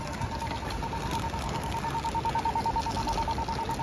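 Pedestrian crossing signal beeping rapidly at one steady pitch while the walk signal is green, over city street noise.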